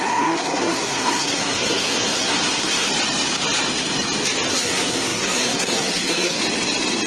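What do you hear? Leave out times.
Freight train wagons rolling past at a level crossing: a loud, steady clatter and rumble of wheels on rail with faint high wheel squeal.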